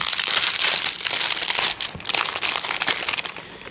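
Product packaging crinkling and crackling as it is handled and opened. The crackles are dense at first and die away near the end.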